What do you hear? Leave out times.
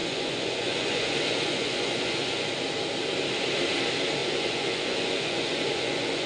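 Steady rushing drone of jet engines heard from inside an aircraft in flight.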